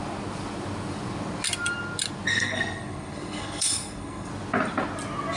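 A few sharp clinks of a utensil against a ceramic plate of cut papaya, some leaving a brief ringing tone, as the fruit is picked from the plate and the plate is handled.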